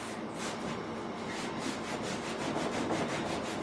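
A cloth rag soaked in thinner rubbing briskly back and forth over an elk antler, an even scratchy swish of about four strokes a second, thinning and lightening the antler's stain.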